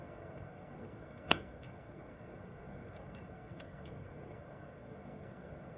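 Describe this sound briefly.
Small scissors snipping the ends of a cotton yarn tassel to trim it even: a series of short, sharp snips.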